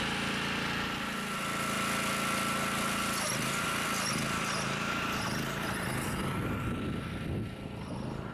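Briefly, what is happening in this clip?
Lure-coursing machine's motor running steadily as it drags the lure around the course.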